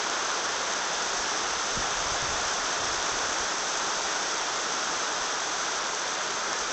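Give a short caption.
Heavy wind-driven downpour: a steady, dense hiss of rain pouring down and lashing surfaces.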